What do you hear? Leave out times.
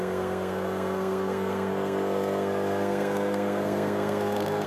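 Dodge Challenger SRT's Hemi V8 making a full-throttle pull on a chassis dyno.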